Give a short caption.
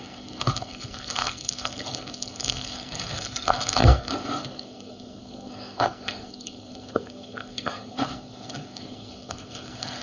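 Glass Codd-neck goli soda bottle being opened: a few glassy clinks.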